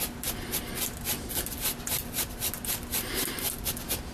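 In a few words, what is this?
brush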